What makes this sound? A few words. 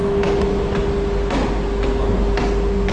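footsteps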